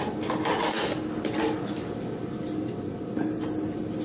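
Light clicks and clatter of a camera and lens-mount adapter being handled and fitted together, a quick run of small clicks in the first second and a half and one sharper click near the end.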